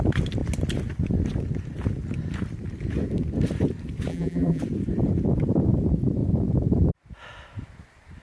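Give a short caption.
Wind buffeting a phone's microphone.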